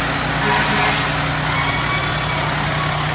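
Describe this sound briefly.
Fire trucks' diesel engines running steadily as they crawl past at parade pace: a continuous low rumble.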